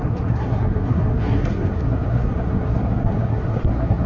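Isuzu Erga (PKG-LV234L2) city bus's diesel engine running steadily, heard from inside the cabin. There are two sharp clicks a little over three seconds in, the second louder.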